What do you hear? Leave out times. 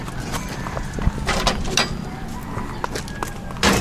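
Footsteps with several sharp clicks and knocks.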